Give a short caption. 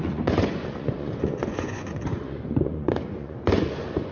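Aerial fireworks going off in quick succession.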